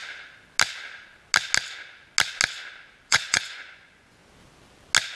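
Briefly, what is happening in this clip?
.223 rifle firing about thirty rounds in quick, irregular strings.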